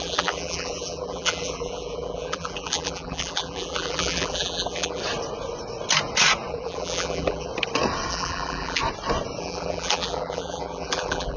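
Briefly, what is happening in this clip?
Sharp clicks at irregular intervals over a faint background.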